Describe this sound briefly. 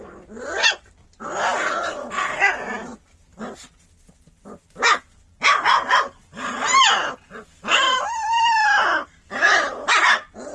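A three-week-old puppy whimpering and yelping.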